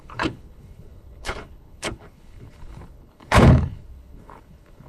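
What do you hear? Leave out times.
Nissan Y60 Safari's TD42T turbo-diesel inline-six idling, with a few sharp knocks.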